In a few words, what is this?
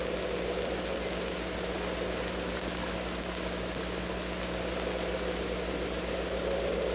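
drone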